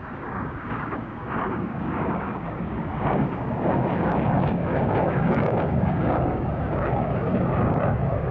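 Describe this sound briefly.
MiG-21 fighter jet's engine noise overhead.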